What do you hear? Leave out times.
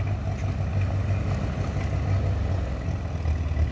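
Tom turkeys gobbling.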